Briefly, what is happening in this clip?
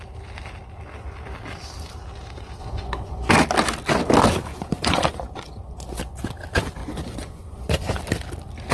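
Small electric RC rock crawler climbing loose rock: its motor and drivetrain whine rises and falls with the throttle, with scattered crunching and scraping of tyres and stones.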